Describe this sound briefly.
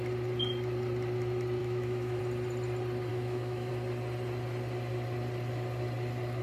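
Metal lathe running, its chuck spinning a piece of steel, with a steady hum from the motor and headstock.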